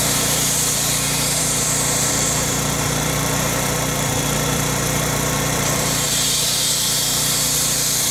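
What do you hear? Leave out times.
Steam locomotive venting steam with a loud, steady hiss over a low steady hum.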